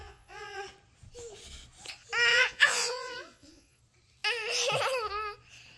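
A young girl laughing and squealing in high-pitched, wavering bursts, loudest about two and a half seconds in and again around five seconds in.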